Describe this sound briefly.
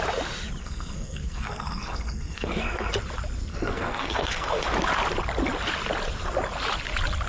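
Footsteps wading and sloshing through shallow water and wet grass, in irregular bursts of splashing and swishing.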